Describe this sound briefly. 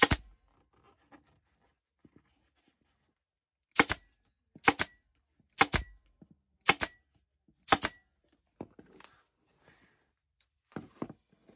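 Pneumatic air stapler firing staples to fasten a mower seat cover, nine sharp snaps.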